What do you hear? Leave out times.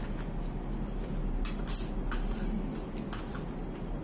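Metal spoon and fork clinking and scraping in a stainless steel bowl while scooping up rice, with scattered sharp clinks.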